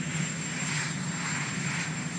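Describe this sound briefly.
Marine One, a Sikorsky VH-3D helicopter, running on the ground with its turbines at idle: a steady low hum under a rushing whine, with a thin high whistle held throughout.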